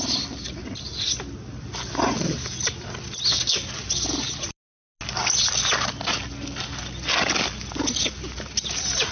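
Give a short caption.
Baby long-tailed macaque screaming in distress: repeated shrill, high-pitched screeches and squeals, some falling in pitch.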